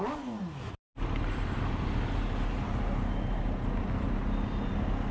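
Kawasaki ZX10R inline-four engine blipped once, its pitch rising and falling quickly. After a sudden cut, a steady engine drone with road noise while riding.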